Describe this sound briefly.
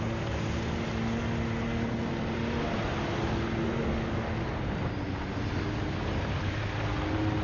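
Can-Am Maverick X3 X MR Turbo RR's turbocharged three-cylinder engine running under way, heard from on board the side-by-side.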